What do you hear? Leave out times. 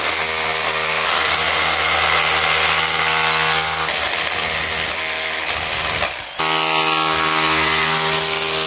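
Ridgid Octane cordless hammer drill running steadily in hammer mode, boring through a poured concrete wall.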